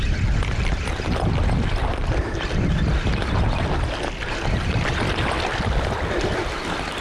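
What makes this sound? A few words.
wind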